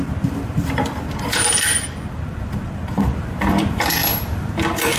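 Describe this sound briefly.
Steel eye-bolt clamps on a vacuum laminating machine's lid clinking and rattling against the metal chamber as they are loosened and swung aside. The clinks come in several short bursts with brief metallic rings, the last as the lid is lifted open.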